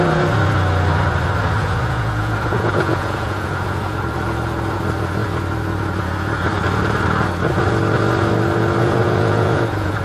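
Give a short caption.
A Benelli Leoncino 250's single-cylinder engine running steadily at road speed under road and wind noise.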